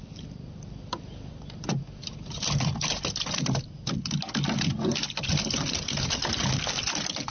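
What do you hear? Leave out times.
Water splashing and knocking, with handling noise, as a speared fish is brought from the water into a small outrigger boat.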